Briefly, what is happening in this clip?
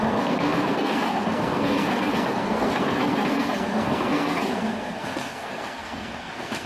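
Passenger train coaches rolling past, their wheels clacking rhythmically over the rail joints.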